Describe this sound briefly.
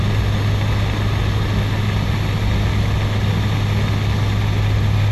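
Steady drone of a CASA NC-212-200 Aviocar's twin Garrett TPE331 turboprop engines and propellers in level flight, heard inside the cockpit: a strong low hum with a thin high whine above it.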